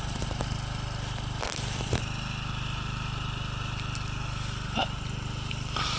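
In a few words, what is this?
whisper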